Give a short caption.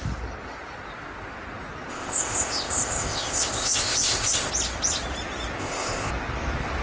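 Small birds chirping in quick runs of short, high, falling notes, in three bunches, over a steady low rumble.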